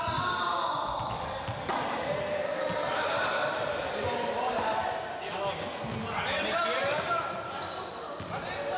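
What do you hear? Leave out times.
Balls bouncing and thudding on a sports-hall floor, echoing in the large room, over continuous background chatter from many voices.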